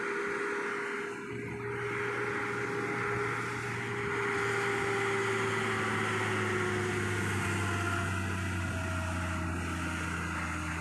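Loaded heavy articulated truck's diesel engine pulling past slowly and close by: a steady deep drone with a whine that slowly drops in pitch.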